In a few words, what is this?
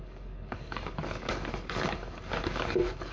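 plastic bag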